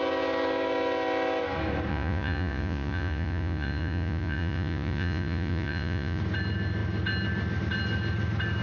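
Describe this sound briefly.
BNSF diesel locomotives leading a train of open-top coal cars pass close by with a deep steady engine drone.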